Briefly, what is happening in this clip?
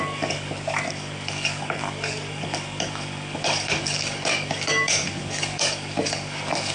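A hand mixing chicken pieces into a wet spice marinade in a glass bowl: irregular soft clicks and taps against the glass. A faint steady hum runs underneath.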